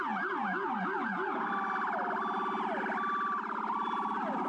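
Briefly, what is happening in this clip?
Fire truck sirens responding: a steady siren tone slides slowly down.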